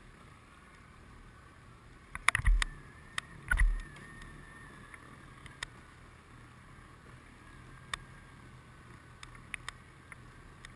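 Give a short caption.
Snowmobile engine running along a trail.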